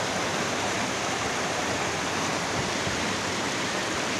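Muddy floodwater rushing down a street and churning around parked cars' wheels: a steady, even rush.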